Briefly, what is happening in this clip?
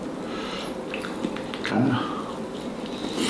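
Eating sounds: chewing and biting on pieces of boiled black H'Mong chicken.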